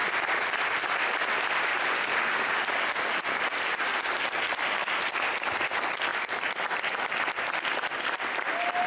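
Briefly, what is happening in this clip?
Audience applauding, a long steady round of clapping.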